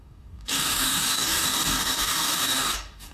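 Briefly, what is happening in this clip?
Cordless drill running a 1/8 inch bit into a wooden post to bore two pilot holes.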